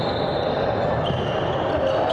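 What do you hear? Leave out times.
Basketball game play on a hardwood gym floor: the ball bouncing, with short high sneaker squeaks, echoing in a large gym.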